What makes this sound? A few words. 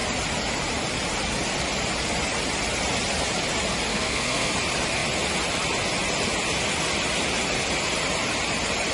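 floodwater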